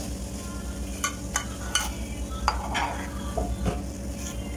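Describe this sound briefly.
A metal ladle stirring sweetened tea in a metal saucepan on a gas burner, with scattered light clinks of the ladle against the pan over a steady low background of the pot heating. The tea is just coming to the boil.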